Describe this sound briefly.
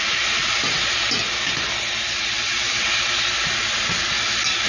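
Ground chuck sizzling steadily as it browns in a stainless steel pan with no oil added. A slotted metal spatula breaking up and turning the meat scrapes and clacks against the pan now and then.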